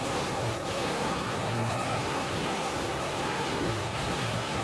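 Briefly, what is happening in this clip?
Offshore racing powerboat's Mercury inboard engines running hard at speed, a steady drone under a thick rush of wind and water noise.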